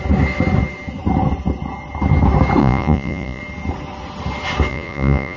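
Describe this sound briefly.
A small handheld vacuum running as its nozzle sucks wet Orbeez water beads and water out of a steel bowl. Its motor gives a steady faint whine over a dense, continuous rattle and slurp of beads, with brief hissy surges now and then.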